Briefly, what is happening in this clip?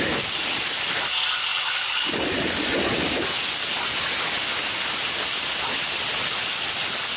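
Electric angle grinder running, its abrasive disc grinding the steel of a kerambit blade to sharpen its blunt upper edge, a high hissing grind.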